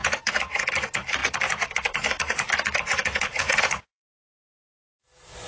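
Rapid, continuous clicking of keys being typed. It cuts off abruptly about four seconds in and is followed by silence, then a rising swell of sound begins just before the end.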